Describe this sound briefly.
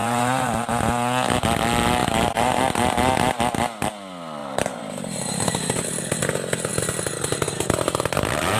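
Stihl 070 two-stroke chainsaw running at high revs while ripping lengthwise through a log, its pitch wavering as the chain bites.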